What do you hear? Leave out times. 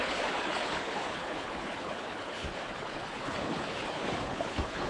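River water rushing and splashing around a kayak running small rapids, with wind buffeting the microphone at times.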